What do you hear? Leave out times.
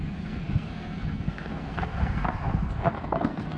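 Toyota Avensis driving slowly out over a dirt track, its engine running low under a rumble of wind on the microphone.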